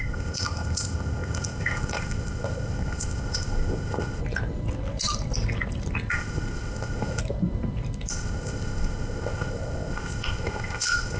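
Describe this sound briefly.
Close-miked mouth sounds of a person eating amala with soup by hand: irregular wet clicks and smacks of chewing, a few of them loud, scattered through the whole stretch.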